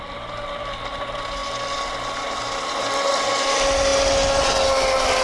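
PX-16 brushless RC speedboat running flat out: a steady high electric-motor whine that grows louder as the boat comes closer, with the hiss of the hull and spray on the water swelling from about three and a half seconds in.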